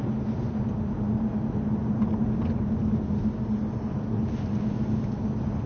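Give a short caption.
Vauxhall Monaro's V8 engine running at a steady drone while driving, mixed with tyre and road noise, heard from inside the car's cabin.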